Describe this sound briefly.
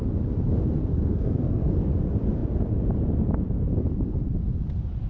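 Steady low rumble of wind buffeting the microphone together with the road noise of a moving vehicle.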